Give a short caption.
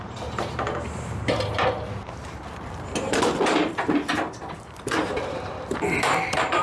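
Old wooden ladder being pulled up out of a concrete hatch: wood knocking and scraping against concrete and metal in a series of irregular clattering knocks.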